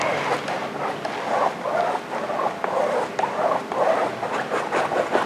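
Flat bristle brush scrubbing acrylic paint across a canvas in back-and-forth strokes, a soft scratchy rubbing that swells and fades with each stroke, sharper near the end.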